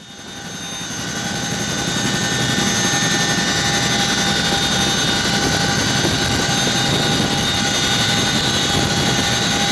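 CH-47 Chinook twin-rotor helicopter hovering with a sling load on its cargo hook, heard from inside the cabin: steady rotor and turbine engine noise with high whining tones. It fades in over the first two seconds or so.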